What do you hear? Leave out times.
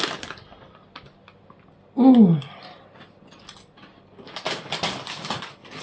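Someone chewing potato chips.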